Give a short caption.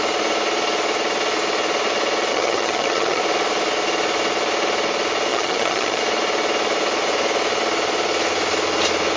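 Super 8 film projector running steadily, its motor and film transport making an even mechanical hum.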